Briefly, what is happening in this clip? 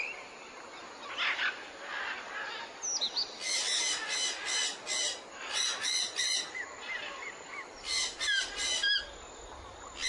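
Several birds calling outdoors: short whistled notes that slide up and down, with runs of quick repeated chirps.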